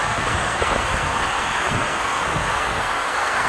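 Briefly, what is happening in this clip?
Steady rush of falling water from a waterfall.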